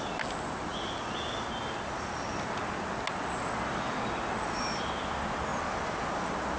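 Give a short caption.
Distant Airbus A320neo airliner on descent, its CFM LEAP-1A jet engines making a steady, even noise.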